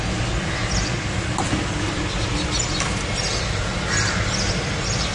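Quail eggs being picked up off gravelly ground and set into a plastic tray: two light clicks, about one and a half seconds in and near the end, over steady low handling rumble. Faint high chirps run through the background.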